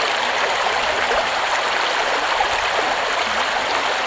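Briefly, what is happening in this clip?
Shallow creek rushing over a rocky bed.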